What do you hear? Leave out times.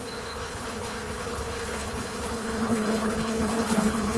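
Bees buzzing in a steady drone that swells now and then as one flies close past the microphone, its pitch sliding down as it goes. Two brief clicks.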